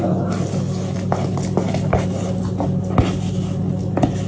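Thick zucchini batter being scraped out of a plastic bowl into a metal baking pan: soft scraping with a handful of light clicks and taps, the sharpest about three seconds in, over a steady low hum.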